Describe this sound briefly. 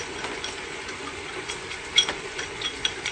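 Chopsticks beating eggs in a small bowl, tapping and clicking against its sides, over the steady sizzle of sliced onions frying in a pan.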